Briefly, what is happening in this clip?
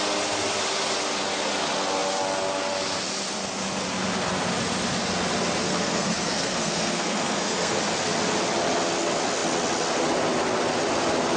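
Dornier 228's twin Garrett TPE331 turboprop engines running close by as the plane taxis and turns, a high turbine whine over the propeller drone.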